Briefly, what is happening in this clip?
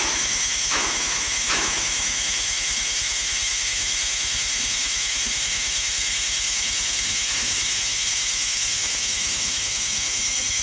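1500 W handheld fiber laser welder running as it welds a seam between metal plates.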